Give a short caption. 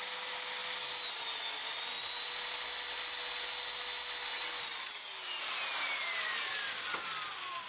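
Corded electric drill boring a hole through the bottom of an aluminium drink can.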